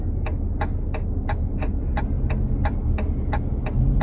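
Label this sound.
turn signal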